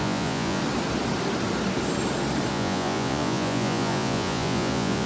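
Steady rushing noise of a banana-processing line's machinery running, even and unbroken, with no distinct beats or tones.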